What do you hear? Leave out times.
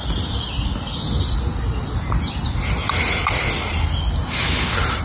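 A knife working in a camping frying pan, spreading chopped garlic and onion over a raw steak: a few faint, sharp clicks of metal on metal over quiet background.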